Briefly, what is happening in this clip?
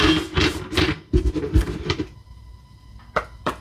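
A deck of oracle cards being shuffled by hand.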